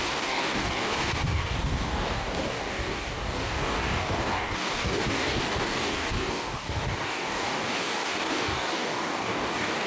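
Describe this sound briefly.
Small waves breaking and washing up a sandy beach, swelling and ebbing.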